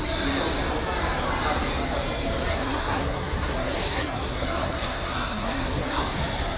Beigan Airport, Taiwan - At the airport
At the airport, Baggage claim area